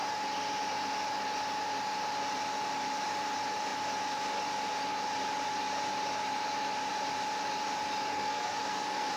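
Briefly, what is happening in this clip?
Paper slitting machine running: a steady, even machine hiss with a constant high-pitched whine that does not change.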